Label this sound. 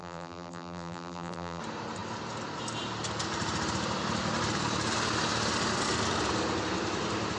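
scooter engine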